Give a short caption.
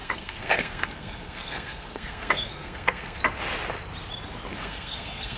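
After a moment of silence, outdoor background with scattered light clicks and taps as small items are handled on a camp table and a wooden cutting board.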